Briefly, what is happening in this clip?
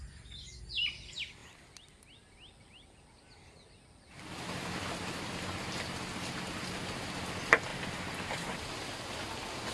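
Small birds chirping over a quiet background.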